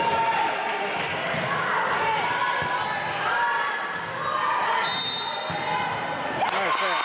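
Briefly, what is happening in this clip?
Volleyball being played on a hardwood gym court: ball hits and sneaker squeaks amid the shouts and chatter of players and spectators, echoing in the large hall.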